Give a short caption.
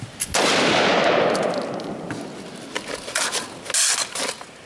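AR-15 rifle shots, each a sharp report with a long echo rolling off the range.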